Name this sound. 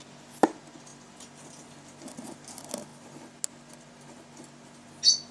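parrot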